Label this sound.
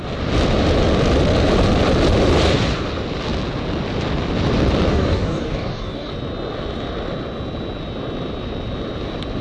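wind noise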